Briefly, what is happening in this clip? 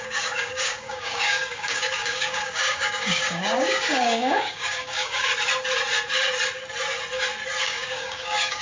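Whisk beating a flour-and-milk gravy mixture in a glass mixing bowl with fast, rapid strokes.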